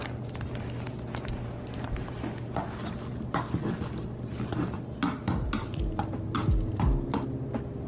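Utensils clinking and scraping against a stainless steel bowl while noodles are stirred together with black bean sauce, the clicks coming thicker in the second half.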